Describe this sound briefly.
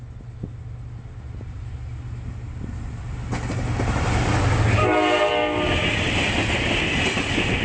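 Passenger train running through at speed.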